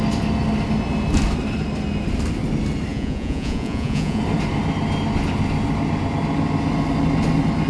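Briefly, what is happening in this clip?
MAN NG 313 articulated city bus's diesel engine and drivetrain heard from inside while driving.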